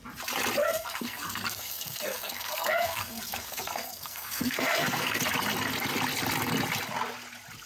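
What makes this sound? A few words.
water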